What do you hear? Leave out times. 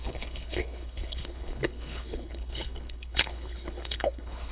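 Close-miked mouth sounds of a man biting into and chewing pepperoni pizza: a steady run of wet chews, smacks and short sharp clicks.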